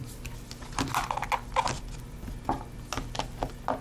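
A deck of oracle cards and its cardboard box being handled: a string of sharp taps and knocks, the loudest about a second in.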